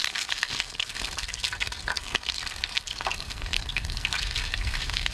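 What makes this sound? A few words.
frying oil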